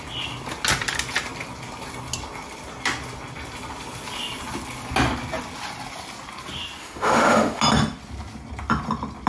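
Scattered clinks and knocks of a stainless steel mixing bowl and utensils on a kitchen countertop, with a short scraping sound about three quarters of the way through, as gelatin sheets are soaked in water.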